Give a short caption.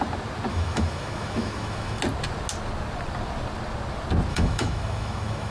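Sharp clicks and knocks, about a dozen scattered and partly in quick groups, as a plastic boat charger plug inlet is pushed and worked into a tight-fitting hole in the console panel.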